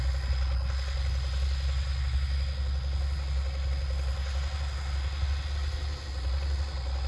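1962 Allis-Chalmers D19 turbo diesel tractor engine running steadily under load while pulling a disk harrow.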